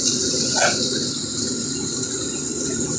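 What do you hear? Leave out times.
Small garden-pond waterfall splashing steadily, a continuous rush of falling water.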